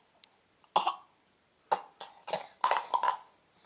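A baby makes a string of short cough-like sounds: one about a second in, then a quick run of them between two and three and a half seconds.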